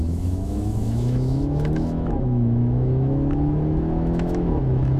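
Hyundai Elantra N's turbocharged 2.0-litre four-cylinder accelerating hard at part throttle, its note rising through the gears. The dual-clutch gearbox upshifts twice, a little over two seconds in and near the end, each shift dropping the pitch before it climbs again.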